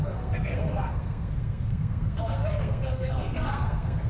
Xinyi Rd., Xizhi Dist., New Taipei City - in front of the station